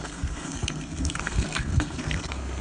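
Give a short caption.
Pork stew bubbling and sizzling in a large enamelled cauldron over a wood fire, with scattered sharp crackles.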